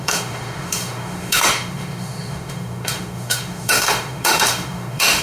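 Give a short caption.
Metal spoon knocking and scraping against the side of a stainless steel pot while a thick mixture of chopped chicken gizzards and hearts is stirred.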